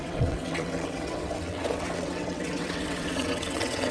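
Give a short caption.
Radiator coolant draining in a steady stream into a metal pot, splashing into the pooled liquid.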